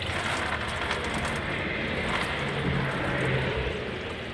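Engine coolant pouring out of the opened cooling system of a Toyota 1GR-FE V6 and splashing into a drain bucket underneath, a steady pour that eases a little near the end.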